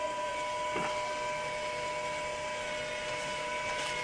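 Home-built Lyman V5 filament extruder dry running with no plastic fed: its stepper motors turn the auger and winder with a steady whine of several held tones over a low even hum. There is a light tap about a second in.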